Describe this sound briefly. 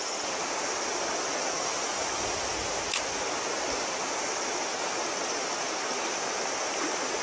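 Mountain stream water running steadily over stones.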